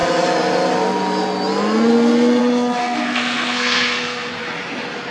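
Electric RC quadplane flying overhead in forward flight: the motor and propeller give a buzzing whine of several tones that steps up in pitch about one and a half seconds in. A brief rush of noise comes around three and a half seconds in, and the whine fades as the plane draws away near the end.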